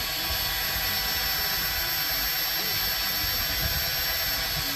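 Cordless drill running steadily at speed, spinning a quick-release bicycle pedal's spindle while a needle file is held against it, filing down the spindle that had seized.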